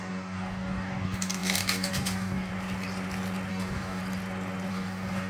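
Gritty crunching and rustling as hands work damp soil in a steel bowl, strongest between about one and two seconds in, over a steady low hum.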